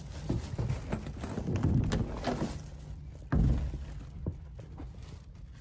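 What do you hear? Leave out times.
Footsteps and handling noise as someone walks in carrying plastic grocery bags.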